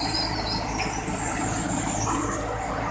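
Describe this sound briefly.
Portable concrete belt conveyor running over a steady low machine hum.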